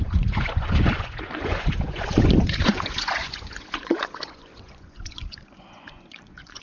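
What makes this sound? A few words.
water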